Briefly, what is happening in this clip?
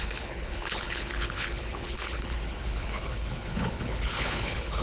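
Washi tape being peeled off sketchbook paper in several separate pulls, each a dry ripping rasp with small clicks.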